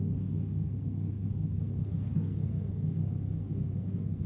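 A steady low hum of room tone, with a faint, brief soft noise about two seconds in.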